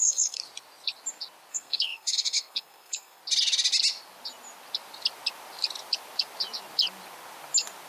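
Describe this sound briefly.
Bearded reedlings calling.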